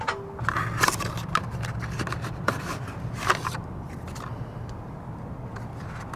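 Paper and cardboard packaging rustling and crinkling as it is handled, with a quick run of clicks and scrapes in the first few seconds, then only a faint low hum.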